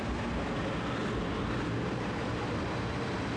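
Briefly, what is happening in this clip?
Edmonton LRT light-rail train coming to a stop at an underground platform.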